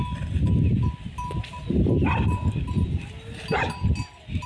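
Two short animal calls, about two and three and a half seconds in, over low rumbling noise.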